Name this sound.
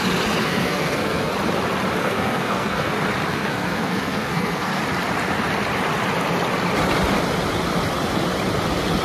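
waterfall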